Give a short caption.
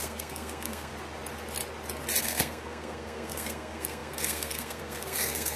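Irregular bursts of rustling and crinkling, like packaging being rummaged through and handled, over a faint steady low hum.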